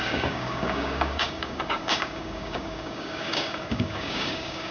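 Light clicks and taps of hands handling a laptop's plastic case, with two sharper clicks about a second and a half and two seconds in, and a few fainter taps later.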